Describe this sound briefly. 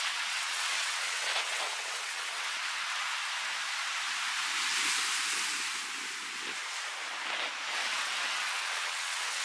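Lake Huron surf breaking and washing up a sandy beach in a strong wind.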